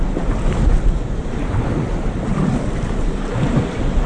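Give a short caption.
Sea water washing around a kayak, with wind buffeting the microphone.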